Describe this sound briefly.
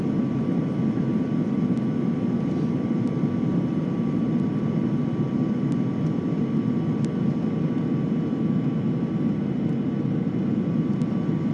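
Steady airliner cabin noise on the approach to landing: jet engines and rushing air heard from inside the cabin, with a thin steady whine above it.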